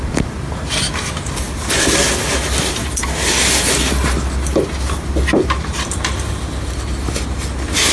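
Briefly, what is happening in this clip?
Cardboard shipping box being handled and opened.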